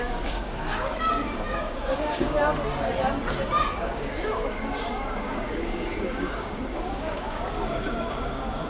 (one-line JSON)
{"date": "2010-08-01 11:21:00", "description": "ballade dans le marche couvert de saint pierre de la reunion", "latitude": "-21.34", "longitude": "55.47", "altitude": "13", "timezone": "Indian/Reunion"}